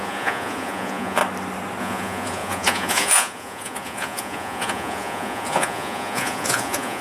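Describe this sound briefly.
Light clicks and taps of an Intel Core i3 processor being set into the LGA 1155 socket of a Gigabyte motherboard and the socket's metal load plate being closed over it.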